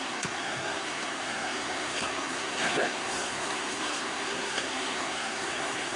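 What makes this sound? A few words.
hoe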